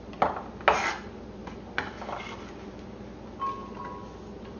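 Steel kitchen knife clinking and scraping against a ceramic plate as chopped garlic is scraped off it, a few sharp clinks in the first two seconds with the loudest about a second in.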